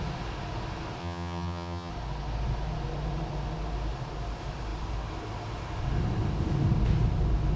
park window - before rain, before lunch
Maribor, Slovenia, June 2014